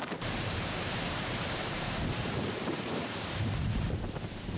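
Hurricane-force wind roaring with wind-driven rain, heavy wind buffeting the microphone. The sound shifts abruptly about half a second in and again near the end, at cuts between clips.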